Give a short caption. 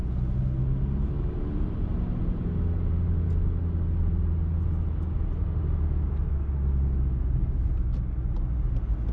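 Volkswagen Polo's engine and tyre noise heard from inside the cabin while driving in traffic: a steady low drone whose pitch shifts a few times as the car changes speed.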